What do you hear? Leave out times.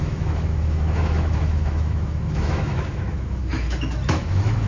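The rear-mounted International Red Diamond 501 gasoline engine of a 1955 Gillig school bus, heard from the driver's seat, pulling the bus along under load. Its note climbs as the bus gathers speed.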